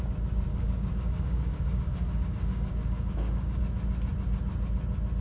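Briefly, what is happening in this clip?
An engine idling steadily.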